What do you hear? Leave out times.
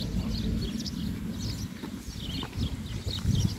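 Wind buffeting the microphone with a steady low rumble, while small birds chirp in short, quick calls again and again in the background.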